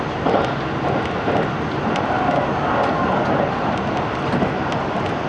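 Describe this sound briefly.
Steady running noise inside a 373 series electric train at speed: wheels on rail and body rumble through the passenger cabin, with a few short knocks scattered through it.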